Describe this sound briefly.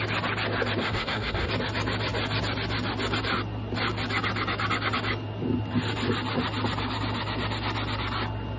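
Sanding block rubbed in quick back-and-forth strokes along the cut edge of a hardcover book's cover board, smoothing off the jagged bits left where the spine was cut away.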